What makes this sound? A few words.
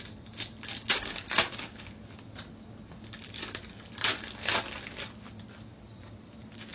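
card pack wrapper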